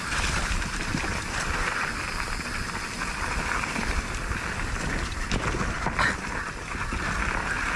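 Wind buffeting the microphone over the steady rumble of a vehicle on the move, with a brief clatter about six seconds in.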